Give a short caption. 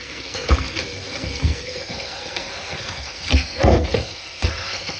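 Kitchen tap running into a stainless steel pot in the sink, filling it with water over saba bananas, with occasional knocks against the metal.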